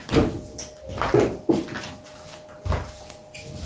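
Fabric baby wrap being pulled and tucked on the body: cloth handling noise with four or five soft, separate thumps spread over a few seconds.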